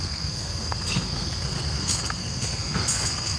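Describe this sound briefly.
Steady high-pitched drone of insects, with a low rumble beneath and a few faint clicks and rustles.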